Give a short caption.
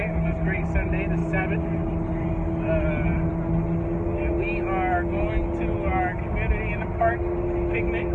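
Road and engine noise inside a moving car's cabin: a steady low rumble.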